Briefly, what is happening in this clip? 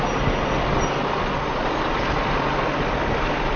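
Heavy diesel lorry engine running as a classic truck drives slowly in.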